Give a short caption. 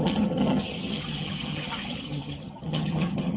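Kitchen tap running into a metal rice-cooker inner pot as rice is rinsed.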